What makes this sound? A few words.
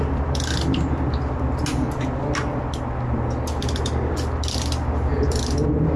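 ratchet wrench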